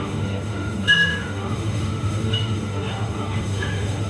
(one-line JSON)
{"title": "Poznan, Jana III Sobieskiego housing estate - convenient store", "date": "2014-07-11 22:00:00", "description": "binaural recording. a short visit to a convenient store.", "latitude": "52.46", "longitude": "16.90", "altitude": "101", "timezone": "Europe/Warsaw"}